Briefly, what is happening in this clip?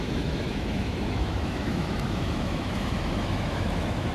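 Steady rushing of a river in flood: fast, muddy water breaking into white water over a drop in the channel.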